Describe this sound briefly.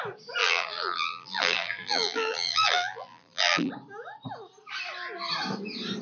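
Aviary parakeets calling: short calls that rise and fall in pitch, following one another closely.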